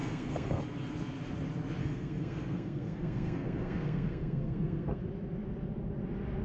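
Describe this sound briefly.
Twin-engine turboprop airliner's engines and propellers running on the runway.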